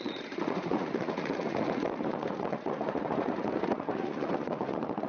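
Many paintball markers firing rapid strings of shots at once, a dense crackle of pops that starts about half a second in, after a brief high steady tone at the very start.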